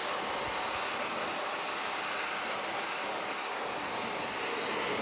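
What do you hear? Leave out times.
Bosch AQT 125-bar, 1500 W electric pressure washer running steadily, with its high-pressure water jet spraying onto a car's wheels and body.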